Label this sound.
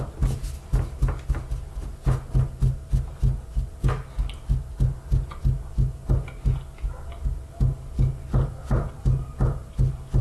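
chewing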